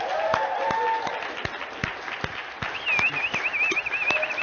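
Congregation applauding, with some cheering early on and a high warbling whistle for about two seconds near the end.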